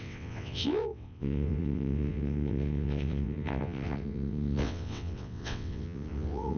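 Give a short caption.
BMX bikes on concrete: a low rolling rumble broken by many sharp clattering knocks as bikes land and drop to the ground, with voices now and then.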